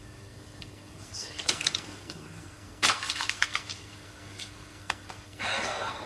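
Paper notes rustling and crinkling in three short bursts of crackles as they are picked up and handled, over a faint steady hum.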